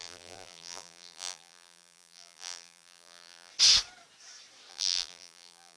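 Kapalbhati breathing: short, forceful exhalations through one nostril, about one a second. Two faint puffs come first, then two loud ones near the end.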